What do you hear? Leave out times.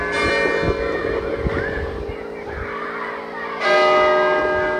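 Church tower bells of a Taylor ring of eight with a 24 cwt tenor, chiming the clock tune: a few single bell strikes, each ringing on and dying away.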